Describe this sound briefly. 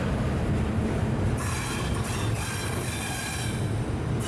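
Intermodal freight cars with trailers and double-stacked containers rolling past at close range.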